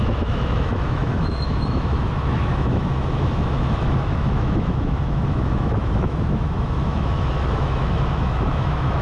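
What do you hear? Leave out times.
Steady road and engine noise of a vehicle driving along a highway, with a constant low hum. A few faint, brief high tones from other traffic come through now and then.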